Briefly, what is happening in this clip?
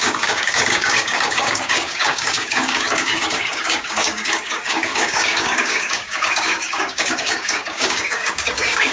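Hot water running steadily into a bathtub as it fills, heard with the tub's lid closed.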